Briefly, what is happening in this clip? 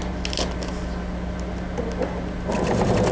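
A few light clicks of paper and fabric being handled.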